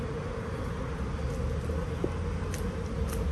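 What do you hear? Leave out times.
Steady low rumble of city road traffic.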